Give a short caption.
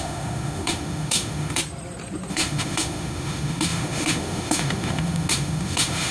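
A machete chopping the husk of a green tender coconut held in the hand.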